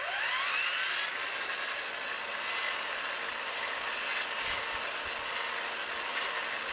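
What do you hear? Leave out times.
Corded electric drill spinning up with a rising whine, running steadily with its bit turning in a bore of a brake caliper bracket to clean it out.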